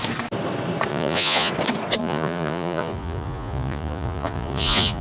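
A car tyre rolling slowly over small objects on asphalt and crushing them: water beads popping and plastic squeeze bottles of paint bursting. There are many sharp crackles and snaps, with louder hissy spells about a second in and again near the end, over a low rumble from the car.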